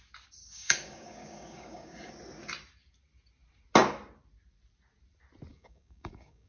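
Handheld butane torch lit with a click about half a second in, its flame hissing steadily for about two seconds as it pops bubbles out of poured epoxy resin, then shut off. About a second later a sharp knock as the torch is set down on the table, followed by a few faint ticks and taps.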